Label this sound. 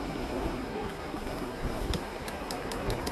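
fishing reel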